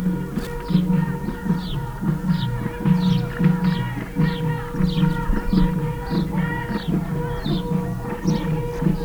Community Centre, Tissardmine, Marokko - Moroccan Berber Wedding
Recorded with Sennheiser ME66, Mono